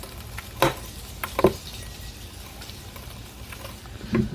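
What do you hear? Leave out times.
A few separate sharp clicks and knocks from handling a cast-iron bench vise and setting a hacky sack between its jaws.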